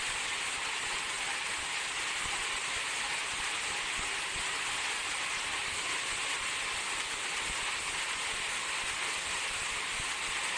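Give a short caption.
High-speed film slitting and rewinding machine running steadily: an even, unbroken hiss with no rhythm or changes.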